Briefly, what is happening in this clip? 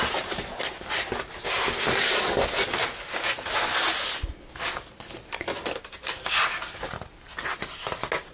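Loose sheets of paper rustling and sliding as hands lift, turn and lay them down, in irregular crinkly strokes with short pauses between them.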